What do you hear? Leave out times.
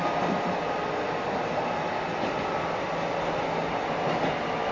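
Enshu Railway electric train running steadily along the track, heard from inside at the front of the car: a continuous rumble of wheels on rails and running gear, with a few faint steady tones above it.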